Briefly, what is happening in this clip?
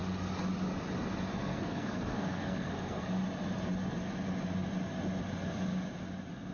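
Kubota DC-70 Plus combine harvester running under load as it cuts and threshes rice: a steady diesel engine drone with a low hum, mixed with the rushing noise of the machinery.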